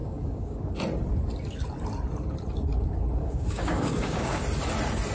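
Water-soaked pad of a grill brush pressed onto hot gas-grill grates, hissing and sizzling with steam from about two-thirds of the way in, after a quieter stretch of water sounds as the pad is wetted in a bowl of water.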